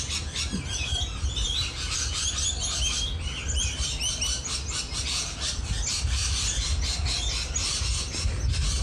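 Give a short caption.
Many birds chirping and squawking at once in a fruiting umbrella tree: a dense, continuous chatter of short, high calls.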